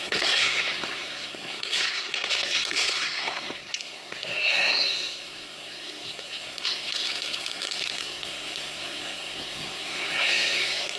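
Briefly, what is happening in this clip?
Shotgun shots from a line of guns at a driven partridge drive: sharp reports scattered through.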